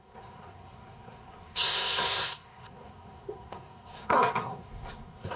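Cordless drill-driver running in one short burst with a steady high whine, driving a small number four screw through a brass-plated hinge into wood. A sharp knock comes a little after four seconds in, then a few light clicks.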